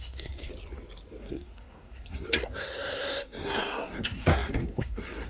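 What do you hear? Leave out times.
Close-miked mukbang eating sounds: a person chewing mouthfuls of rice and chicken gravy with wet smacks and mouth clicks, some crunching, and fingers mixing rice on a plate.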